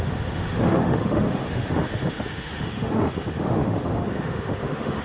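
Engine and road noise of a vehicle driving along a rough village road, heard from on board, with uneven surges in level.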